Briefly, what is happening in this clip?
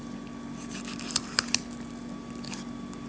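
A knife cutting and scraping raw rabbit meat off the backbone: scattered soft clicks and wet squishing as the blade works along the bones. A steady low hum runs underneath.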